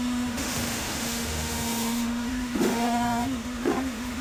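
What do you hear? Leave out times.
Concrete pump engine running steadily at high revs while concrete is pumped through the delivery hose.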